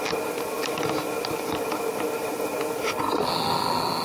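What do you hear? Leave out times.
Scattered light snaps and taps from twigs and branches as macaques climb through a tree.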